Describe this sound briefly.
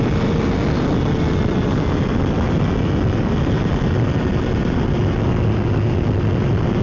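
Yamaha R6 inline-four sportbike engine at motorway speed under heavy wind rush. The engine note holds steady.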